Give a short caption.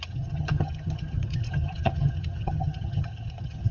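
Underwater ambience: a steady low rumble of water with many scattered sharp clicks and crackles throughout.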